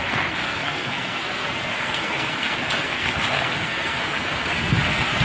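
Heavy typhoon rain and wind, a steady rushing hiss, with a low rumbling gust about five seconds in.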